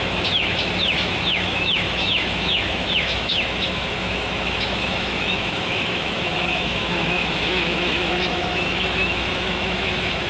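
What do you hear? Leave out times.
Steady buzzing of summer insects, with a faint low hum underneath.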